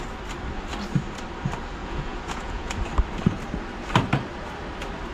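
Light knocks and clicks of a hand working inside an empty, switched-off refrigerator, with plastic parts of the fridge liner and compartments being touched and handled while it is cleaned. The knocks are scattered, a few a second apart, over a steady background hiss.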